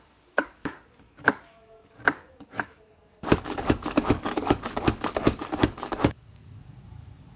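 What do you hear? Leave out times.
Kitchen knife chopping ginger on a wooden cutting board: about ten single sharp cuts at an even pace.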